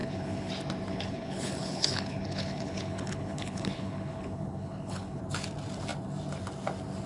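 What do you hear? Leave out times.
Masking tape being peeled off a car door and crumpled in the hand: crinkling, scratchy tearing and a few sharp ticks, over a steady low hum.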